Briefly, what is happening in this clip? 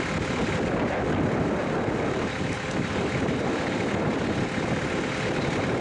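Steel wheels of a long rake of coal hopper wagons rolling past on the rails: a steady, unbroken rolling noise.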